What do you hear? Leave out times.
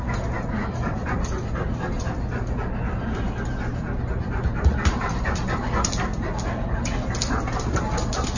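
Large black dog panting steadily.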